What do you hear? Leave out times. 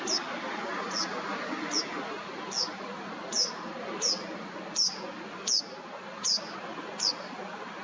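A bird calling.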